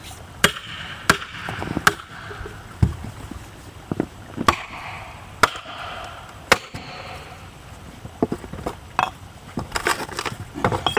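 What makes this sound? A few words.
wood splitting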